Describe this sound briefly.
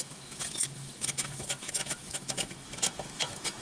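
Irregular light clicks and taps of hands handling the small metal brake hose bracket and its bolt at the front strut, over a low steady hum.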